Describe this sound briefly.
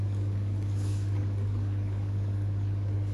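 Electric massage chair running, its motors giving a steady low hum.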